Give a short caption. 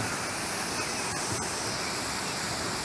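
Rushing whitewater of an artificial slalom canoe channel.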